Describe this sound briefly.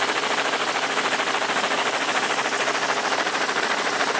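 Helicopter in flight, a steady engine drone with a rapid rotor chop.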